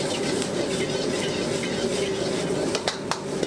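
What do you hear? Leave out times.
Egg fried rice sizzling in a black steel wok over a high gas flame, the metal wok ladle scraping and knocking against the wok as the rice is stirred and tossed.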